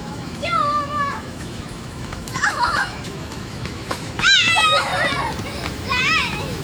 仁愛公園, Yonghe Dist., New Taipei City - Children
Children, In Park
Sony Hi-MD MZ-RH1 +Sony ECM-MS907